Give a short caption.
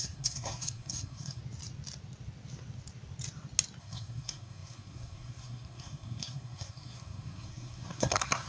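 A knife scraping the scales off a hilsa fish, and hands rubbing it in a plastic tub of water, with scattered small clicks and splashes.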